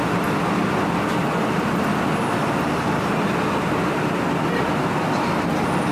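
Steady running noise of a diesel passenger train standing at the platform with its engine idling, a low hum under an even hiss.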